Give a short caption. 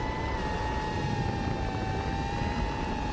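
Brushless motors and propellers of a 5-inch FPV quadcopter whining in flight.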